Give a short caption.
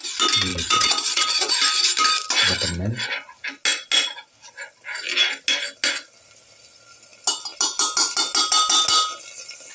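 Metal ladle scraping and clanking against a stainless steel pan as ghee is put in.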